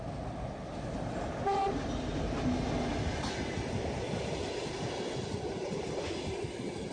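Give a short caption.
Diesel-hauled passenger train passing close by.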